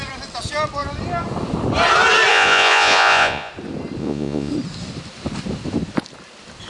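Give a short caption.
Wind rumbling on the microphone.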